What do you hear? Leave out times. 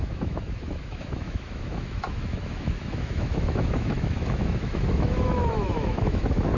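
Severe thunderstorm winds, thought to be a downburst, blowing hard and buffeting the phone's microphone.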